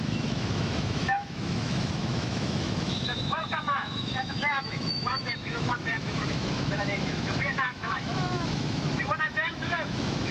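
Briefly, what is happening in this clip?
Steady street traffic noise, with people talking over it in bursts.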